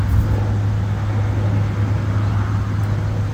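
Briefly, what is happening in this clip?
A steady low hum over a faint background hiss, unchanging throughout.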